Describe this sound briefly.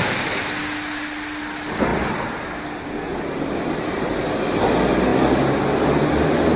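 Moscow metro 81-765 "Moskva" train heard from inside the car.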